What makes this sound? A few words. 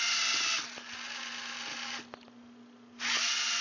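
robot motor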